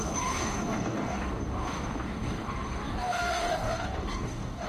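Streetcar running on its rails with a steady rumble. A little past three seconds in, its wheels squeal briefly, as on a curve.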